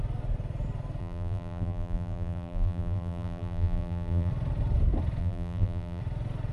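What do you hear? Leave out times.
Motorcycle engine running steadily at low speed while the bike is ridden.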